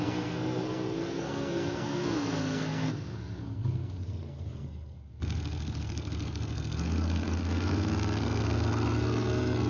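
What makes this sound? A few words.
truck engine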